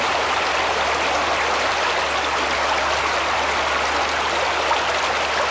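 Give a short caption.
A shallow woodland brook flowing over stones in a small riffle: a steady, unbroken rush of running water.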